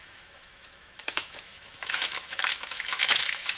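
Newspaper packing crumpling and crinkling inside a cardboard shipping box. A few crackles come about half a second in, then a denser stretch of crinkling fills the second half.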